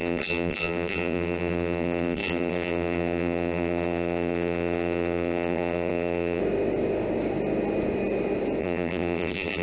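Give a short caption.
Blacksmith's hammer striking an iron bar on the anvil, with sharp ringing blows.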